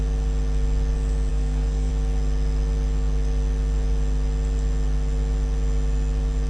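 Steady low electrical mains hum with a faint background hiss.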